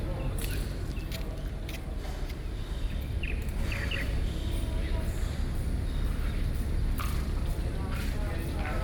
金山區漁會, New Taipei City - Bird sounds with workers
Bird sounds with workers, Fishermen resting place
Sony PCM D50+ Soundman OKM II